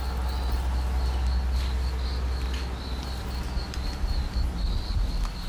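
Insects trilling steadily at a high pitch, slightly pulsing, over a low rumble, with a few faint clicks.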